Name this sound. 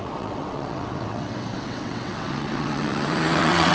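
vehicle engine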